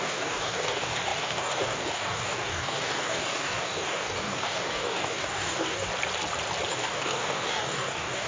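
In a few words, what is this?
stream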